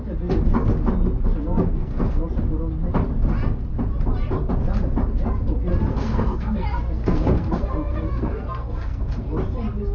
Malbork, Poland, tourists train
short tour on tourist train
13 August 2014